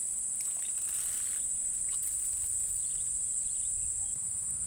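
A steady, high-pitched insect drone from the swamp, one unbroken buzz over a faint low rumble.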